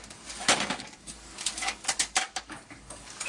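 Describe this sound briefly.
Doosan DX225LCA hydraulic excavator running with a steady engine hum, under a string of irregular sharp knocks and clanks.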